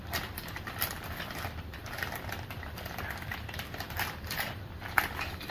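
Clear plastic bag holding plastic model-kit sprues crinkling and rustling in short, irregular crackles as hands pull it open.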